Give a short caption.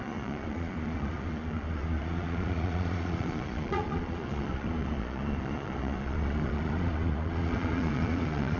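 Heavy Scania tractor-trailer trucks passing on a highway.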